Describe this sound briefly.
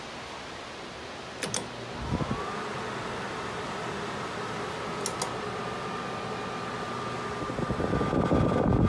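Amana Radarange RR-10 microwave oven running a short test: a click as it starts.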